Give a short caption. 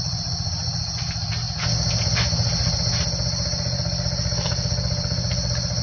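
Steady high-pitched chorus of insects in the background.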